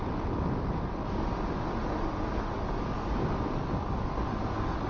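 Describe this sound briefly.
Yamaha Fazer 250's single-cylinder engine running steadily at highway cruising speed, under a loud, steady rush of wind on the rider's microphone.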